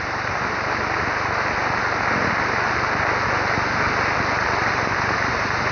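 Audience applauding, swelling at the start and then holding steady, over a faint low hum.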